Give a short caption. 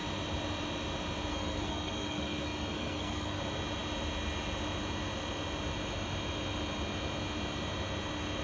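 Brother 217 CNC tapping center running under power, with a steady hum and whine from its motors and drives.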